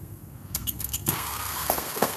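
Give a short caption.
A few sharp clicks of a flint striker.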